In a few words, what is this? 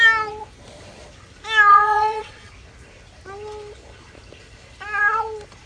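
cat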